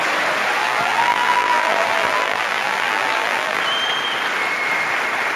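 Live theatre audience applauding steadily, a dense sustained clapping.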